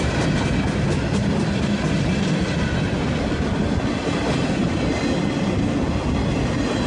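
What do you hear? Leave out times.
Norfolk Southern freight train's cars rolling past at a grade crossing, wheels giving a steady rumble and clickety-clack over the rail joints.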